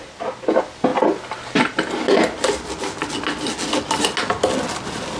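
Small clicks and clatter of a glue bottle being squeezed and handled, with one sharp clack about two seconds in, then a small roller spreading white glue across a wooden panel as a run of quick sticky ticks. A single knock comes near the end.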